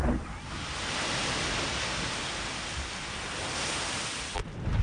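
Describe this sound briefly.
Aerial firework shells over the sea.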